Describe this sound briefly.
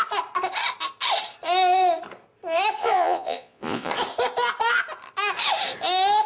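A baby laughing in repeated fits, each fit a run of quick pitched pulses, with brief pauses between them.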